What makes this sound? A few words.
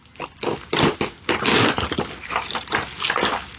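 shrink wrap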